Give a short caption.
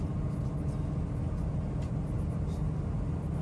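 Semi truck's diesel engine and road noise heard inside the cab while cruising at highway speed: a steady low rumble.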